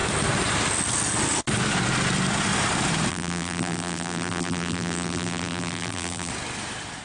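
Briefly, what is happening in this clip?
Busy street traffic: motorcycles and cars passing close by.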